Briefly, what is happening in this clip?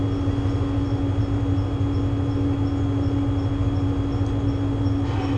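A steady electrical hum over a low rumble.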